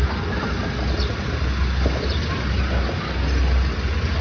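Outdoor background noise: a steady low rumble with an even hiss above it, and a few faint short chirps.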